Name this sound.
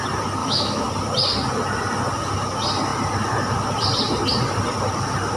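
bird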